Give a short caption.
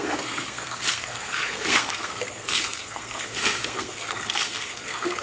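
Hands scooping wet sand and gravel in shallow river water.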